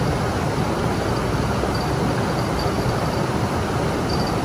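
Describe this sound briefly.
A steady rushing noise, like flowing water or wind, under a faint, high insect trill that comes and goes in short pulses.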